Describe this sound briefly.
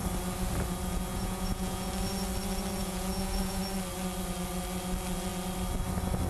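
DJI Phantom 2 quadcopter's motors and propellers heard from the camera on board: a loud, steady buzzing hum with rushing air noise.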